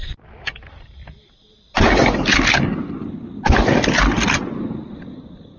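Two shotgun shots about a second and a half apart, each followed by a trailing rumble and rattle as the body-worn camera is jolted. A steady high cricket trill runs behind.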